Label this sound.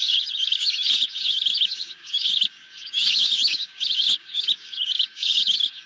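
osprey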